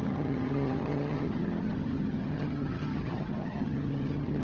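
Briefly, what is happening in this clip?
Dirt late model's GM 602 crate small-block V8 running hard at lap speed, heard from inside the car. The engine note climbs and falls several times as the driver gets on and off the throttle around the track.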